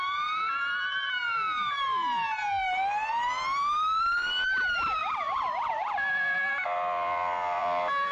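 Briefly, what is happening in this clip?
Sirens of a convoy of fire engines sounding together, several at once: slow rising-and-falling wails.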